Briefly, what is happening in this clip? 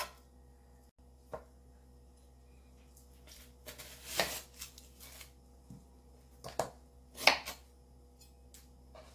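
Chef's knife slicing ginger root on a plastic cutting board.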